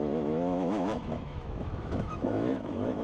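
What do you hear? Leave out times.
KTM 300 EXC single-cylinder two-stroke dirt bike engine revving hard, its pitch rising and falling quickly as the throttle is worked on a rough trail, with a few sharp knocks.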